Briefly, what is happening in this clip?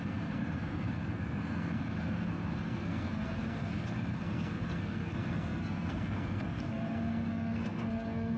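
Large Hitachi hydraulic excavator working, its diesel engine running steadily under load while it digs and swings soil into a dump truck, with tones that rise and fall as the hydraulics work.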